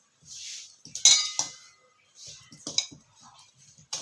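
Stainless steel tumbler clinking and scraping against a stainless steel bowl as sugar is scooped and measured: a few sharp clinks, one followed by a short metallic ring.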